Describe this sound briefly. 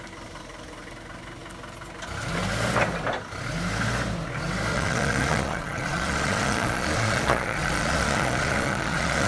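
Isuzu diesel engine of a Heli 3.5t all-terrain forklift running as it drives.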